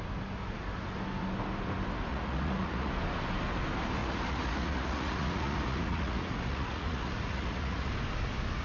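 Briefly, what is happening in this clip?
Steady road traffic noise.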